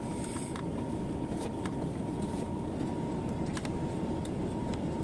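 Li-2's Shvetsov ASh-62 nine-cylinder radial engines running at low power as the aircraft taxis, heard inside the passenger cabin as a loud steady drone, with a thin steady tone above it and a few light clicks.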